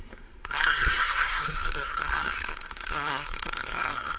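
A spinning reel's drag buzzing as a big hooked fish pulls line off against it. A few single clicks come first, then from about a second in a continuous fast ratcheting buzz.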